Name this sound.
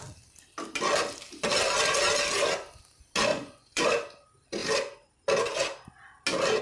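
spatula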